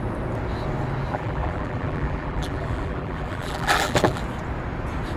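Steady low rumble of outdoor background noise, with two short sharp clicks about three and a half seconds in.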